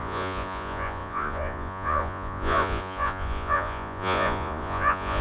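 Hunting dogs barking and yelping in quick, overlapping calls at slightly different pitches, about two or three a second, over a low rumble of wind.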